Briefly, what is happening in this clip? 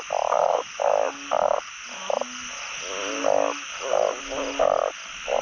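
Dense chorus of oung, narrow-mouthed frogs (Microhylidae), and other frogs calling together.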